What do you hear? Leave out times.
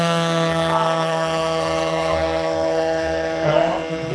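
Giant-scale RC autogyro (AutoGyro MTOsport model) flying past.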